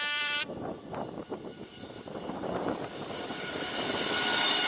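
ZSSK class 754 diesel locomotive's horn sounding a single blast that cuts off about half a second in. Then the locomotive's diesel engine and the train's wheels grow steadily louder as it approaches and passes.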